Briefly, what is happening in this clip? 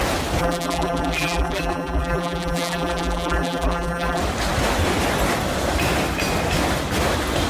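Freight train of loaded autorack cars rolling past: steady rumble of steel wheels on rail with irregular clicks and clanks from wheels and couplers, and a few brief high wheel squeals.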